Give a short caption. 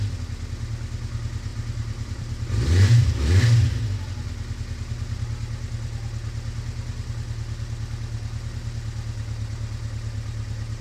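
Suzuki GS250FW's freshly restored 250 cc inline-four running on its first start after the rebuild, revved in short sharp blips of the throttle.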